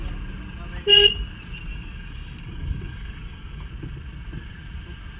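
A car horn gives one short toot about a second in, over the steady low rumble of a car's engine and road noise heard from inside the cabin.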